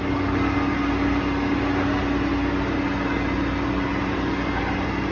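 Dreame L10s Ultra robot vacuum running as it drives across a tile floor: a steady motor hum with one held tone under an even hiss.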